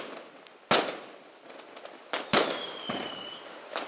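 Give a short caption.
Backyard fireworks going off: a fast, irregular run of sharp bangs and cracks, with several short whistles that fall in pitch.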